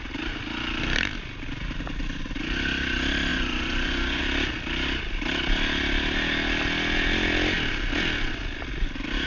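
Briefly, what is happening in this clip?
2007 Yamaha YZ450F's four-stroke single-cylinder engine running under a trail ride.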